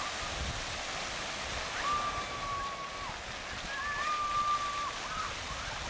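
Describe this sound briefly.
Dozens of splash-pad fountain jets spraying up and falling back onto wet pavement: a steady hiss and patter of falling water.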